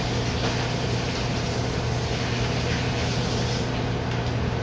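Commercial kitchen exhaust hood fan running: a steady rushing with a low hum.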